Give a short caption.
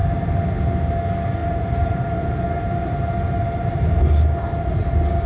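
Inside a locomotive cab running light: a steady low rumble of the loco on the track.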